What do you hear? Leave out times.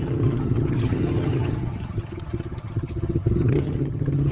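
Kawasaki KLX trail bike's small single-cylinder four-stroke engine ridden hard on a dirt trail, revving up and down with the throttle.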